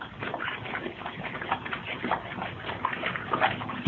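A horse smacking its lips as it eats: faint, irregular clicks, a few each second.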